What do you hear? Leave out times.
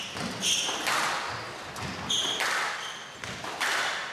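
A squash rally in a glass-walled court.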